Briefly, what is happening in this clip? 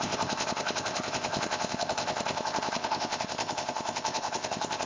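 5 hp diesel engine running steadily under load, driving a 16-paddle aerator through a long shaft, with a fast, even knocking beat.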